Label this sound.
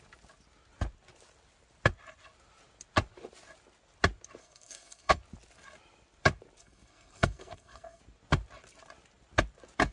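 digging pole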